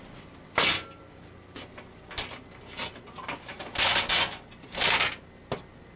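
Sharp knocks and clatter of a Coleman stove's metal lid and hinged side panel being handled on a wooden workbench: one loud knock about a second in, then lighter knocks and two short bursts of clatter.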